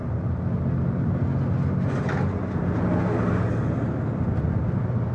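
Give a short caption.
A road vehicle driving on a highway, heard from inside: a steady low engine hum that drifts a little in pitch over continuous tyre and road noise.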